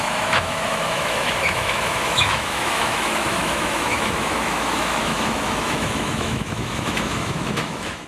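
Volvo tipper lorry's diesel engine running as it drives slowly past, with steady road noise; the sound fades out and goes silent near the end.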